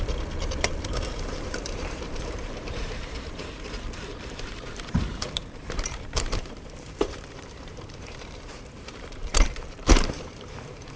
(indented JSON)
{
  "title": "Schwäbisch Gmünd, Germany - Bicycle ride on cobblestone",
  "date": "2014-05-12 16:45:00",
  "latitude": "48.79",
  "longitude": "9.80",
  "altitude": "336",
  "timezone": "Europe/Berlin"
}